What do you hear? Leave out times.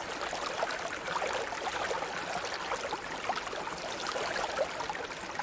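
Steady flowing, trickling water noise of an underwater ambience track.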